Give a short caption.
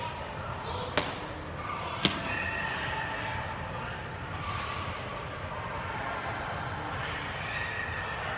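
Loud indoor sports hall ambience.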